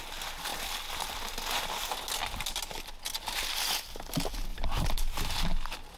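Footsteps crunching and rustling through dry fallen leaves and brush, in an irregular run of crackles, with a few heavier bumps about four and a half to five and a half seconds in.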